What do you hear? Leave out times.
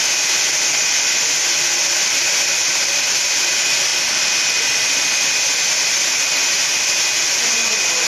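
UV LED flatbed printer running mid-print: a steady airy whirring hiss with a faint high steady whine, as the printhead carriage sweeps across the bed.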